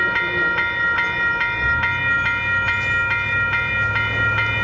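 Railroad grade-crossing bell ringing rapidly, about three strikes a second. A low rumble joins about one and a half seconds in.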